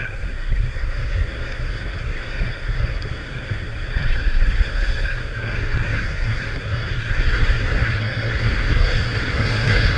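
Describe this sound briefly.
Wind buffeting the action camera's microphone during a downhill run, over the steady hiss of sliding on packed, groomed snow.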